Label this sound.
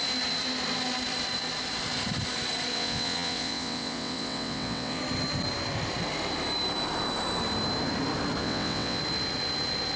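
RC helicopter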